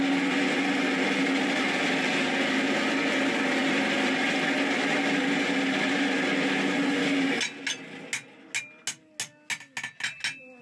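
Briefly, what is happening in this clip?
A forge blower runs steadily with a strong hum feeding air to the charcoal fire.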